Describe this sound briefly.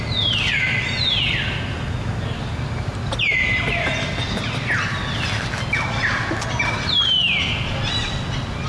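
Shrill animal calls, each sliding down in pitch, repeated many times, sometimes in quick pairs, over a low steady hum.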